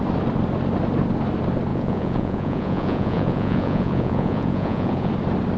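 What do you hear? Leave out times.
A boat's engine running with a steady hum, under wind and water noise.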